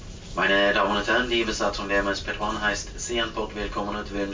recorded on night ferry trelleborg - travemuende, august 10 to 11, 2008.